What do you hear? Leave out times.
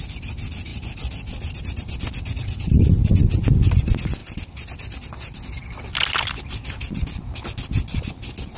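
Aerosol spray can of flat black paint hissing in a series of bursts as a light coat goes on, with short pauses between passes and a few sharp clicks.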